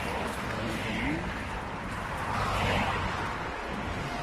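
Steady rush and low rumble of street traffic and wind, heard from a moving bicycle.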